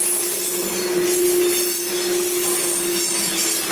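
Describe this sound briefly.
Freight train of covered hopper cars rolling past close by, its wheels squealing steadily against the rail, with a few sharp knocks from the wheels over the track.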